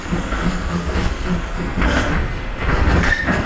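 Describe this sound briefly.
A small steam train running, heard from inside an open carriage.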